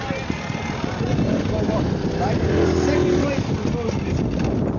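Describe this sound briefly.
Dirt bike engine revving in repeated rises and falls as it is ridden over logs and rocks on a slick hard enduro course.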